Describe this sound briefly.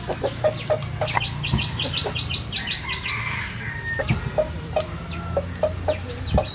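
Chickens clucking in a yard, mixed with short knocks and scrapes of a stone roller on a flat grinding stone as spices and garlic are crushed.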